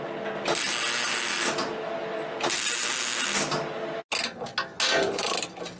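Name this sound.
ratchet wrench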